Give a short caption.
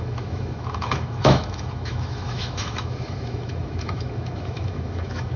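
Small plastic clicks and taps as wire-harness connectors are pushed onto a robot vacuum's circuit board and the wires are handled.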